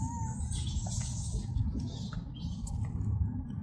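A macaque eating: rustling and scattered small clicks of food being handled and chewed, with one short squeak a fraction of a second in.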